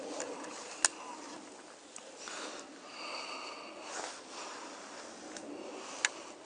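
Handling of a fishing rod and reel during a cast: a few sharp clicks, one about half a second in and two close together near the end, over a faint steady hiss.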